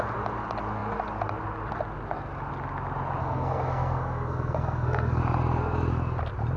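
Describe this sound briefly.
Mountain bike ridden over a bumpy dirt single track, its parts rattling with scattered sharp clicks and knocks.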